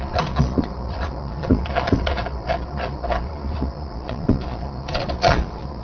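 Irregular clicks from a computer keyboard and mouse, with a few dull knocks among them; the loudest knock comes about five seconds in.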